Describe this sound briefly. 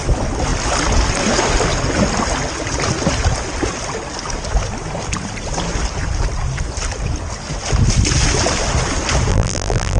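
Moving creek water rushing steadily around an open canoe's hull, with paddle splashes now and then. Wind rumbles low on the microphone.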